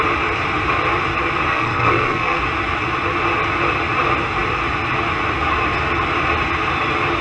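A steady, even hiss with no words and no distinct events, unchanging throughout.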